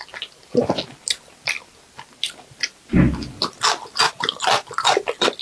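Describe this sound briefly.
Close-miked eating of chewy jjolmyeon noodles.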